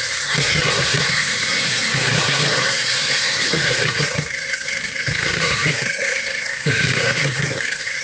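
Male East African lion roaring: a run of short, deep roars repeating about once a second.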